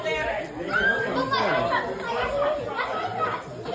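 Overlapping, indistinct voices of several excited children talking and calling out over one another.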